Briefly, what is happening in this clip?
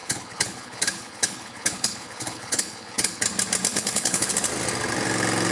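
Briggs & Stratton 24 hp Intek V-twin lawn-mower engine on its first start after an engine swap.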